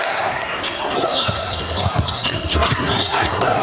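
A basketball being dribbled on a hardwood court, several bounces from about a second in, over the murmur of an indoor arena crowd and voices in the hall.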